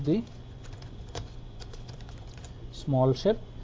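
Computer keyboard and mouse clicks, scattered and irregular, with a few words spoken at the start and again about three seconds in.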